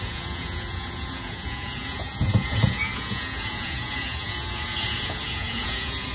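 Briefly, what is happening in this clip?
Jeweler's flex-shaft rotary tool running steadily, a hard bristle brush in the handpiece polishing a gold ring.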